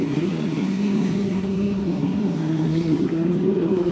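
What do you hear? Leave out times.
Electric motors and gear drives of 1:10 scale RC crawler trucks running steadily under load as they crawl over rock.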